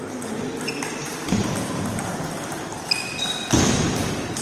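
Table tennis ball struck back and forth by rackets and bouncing on the table in a rally: a few sharp clicks with short high pings, and a louder, heavier knock about three-quarters of the way through.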